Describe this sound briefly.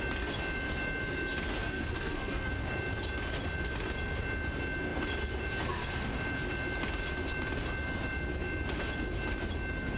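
Autorack freight cars rolling past with wheel-on-rail noise over the steady ringing of a level-crossing bell.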